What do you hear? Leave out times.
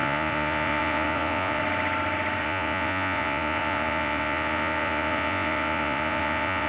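Slipway winch machinery running steadily as it lets the boat cradle down the rails: a constant hum with a steady whine.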